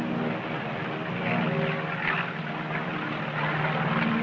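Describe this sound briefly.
The four radial piston engines and propellers of a B-50 bomber droning steadily in flight, the pitch of the drone shifting slightly a few times.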